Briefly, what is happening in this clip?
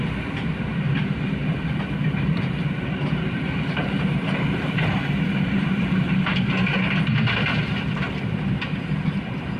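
Kobelco hydraulic excavators' diesel engines running steadily under load while they dig and load a dump truck.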